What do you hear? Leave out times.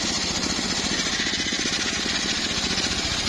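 Homemade circular sawmill's large spinning blade ripping a log lengthwise into planks, running with a steady, loud machine noise.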